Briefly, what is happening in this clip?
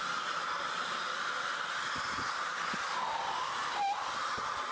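Electric hand dryer blowing a loud, steady jet of air, with a person's wide-open mouth held in the blast.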